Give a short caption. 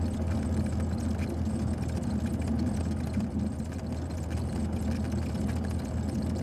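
Cessna 182 Skylane's six-cylinder piston engine running steadily at low taxi power, heard from inside the cabin.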